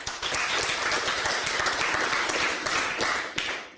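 Audience applauding, many hands clapping at once; it dies away near the end.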